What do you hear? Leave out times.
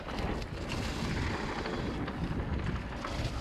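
Mountain bike riding down a leaf-covered dirt singletrack: tyres rolling over leaves, dirt and rocks, with frequent knocks and rattles from the bike over the rough trail, and wind rushing on the microphone.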